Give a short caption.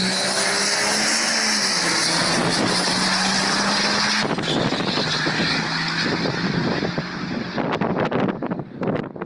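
Diesel pickup truck's engine holding a steady, slowly climbing note on the drag strip start line.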